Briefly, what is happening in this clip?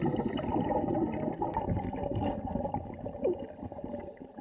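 Underwater bubbling of a scuba diver breathing out through a regulator: long bursts of exhaled bubbles with quieter pauses between breaths.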